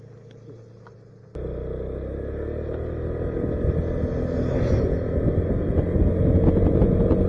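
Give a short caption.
Honda Vario scooter ridden along a road. It starts with a quieter low hum.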